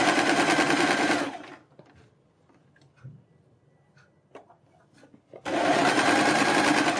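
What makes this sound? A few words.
sewing machine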